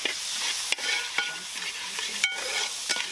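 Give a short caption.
Onion-chilli masala frying in a metal pan, sizzling steadily while a metal spatula stirs and scrapes it, with frequent clinks against the pan.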